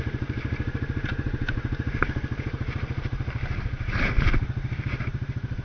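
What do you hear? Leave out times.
Quad (ATV) engine idling close by with a steady, rapid low putter.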